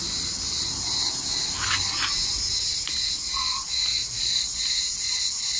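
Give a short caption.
Insects chirring steadily in a continuous high trill, with a few faint short chirps scattered through it.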